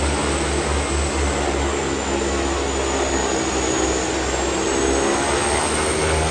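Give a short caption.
A de Havilland Canada DHC-6 Twin Otter's twin PT6A turboprop engines running, growing steadily louder, with a high turbine whine that dips and rises in pitch.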